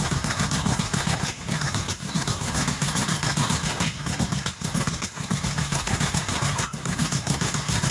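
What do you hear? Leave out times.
BMW E36 engine converted to rotary valves, running with its intake manifold removed.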